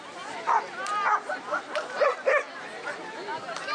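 Border collie giving a quick series of short, high barks and yips, about five in the first three seconds, as it runs.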